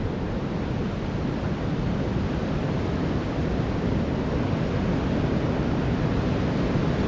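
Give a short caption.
Wind buffeting the microphone: a steady low rush.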